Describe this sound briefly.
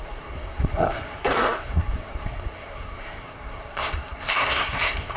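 Stainless steel pot lid lifted off the pan and set down on metal.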